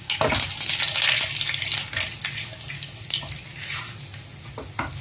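Whole spices (cumin seeds, bay leaf, cinnamon, cardamom, peppercorns) sizzling and crackling in hot mustard oil in a non-stick kadhai as a wooden spatula stirs them. The crackles come thick for the first two or three seconds, then thin out.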